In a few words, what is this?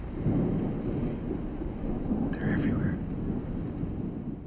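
thunder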